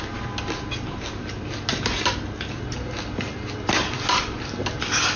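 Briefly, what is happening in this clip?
A metal spoon and chopsticks scrape and clink against a metal plate as rice and toppings are mixed.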